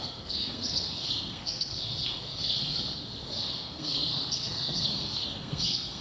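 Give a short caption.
Small birds chirping in a rapid, unbroken run of short high calls, over the soft low thuds of a horse's hooves trotting on arena sand.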